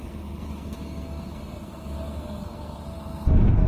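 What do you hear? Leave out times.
Bobcat E42 mini excavator's diesel engine running steadily under work, with a steady whine over it.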